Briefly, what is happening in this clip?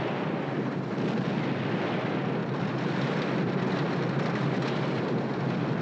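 Battle sound.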